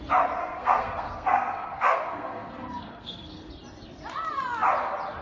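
Dog barking four times in quick succession, about two barks a second, then a higher rising-and-falling yelp a little past four seconds in.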